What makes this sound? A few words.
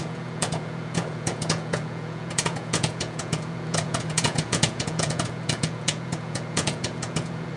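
popcorn popping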